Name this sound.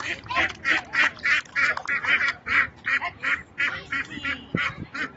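duck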